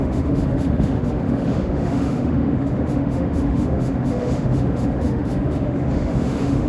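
Straight razor scraping stubble off the jaw and neck in quick, short strokes: a dry, raspy jori-jori sound. A steady low hum runs underneath.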